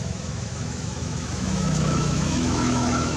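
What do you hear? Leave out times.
A motor engine running with a steady low hum.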